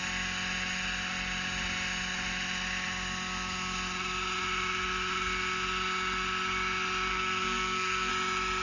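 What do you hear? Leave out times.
Hirobo Eagle radio-controlled helicopter's small glow-fuel engine and rotor running steadily in a low hover, a high-pitched whine whose pitch shifts slightly a few times as the throttle changes.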